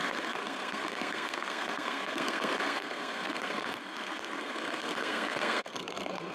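Rain pattering on forest foliage: a steady hiss dotted with many sharp drop ticks. The hiss falls away abruptly about five and a half seconds in, leaving scattered ticks.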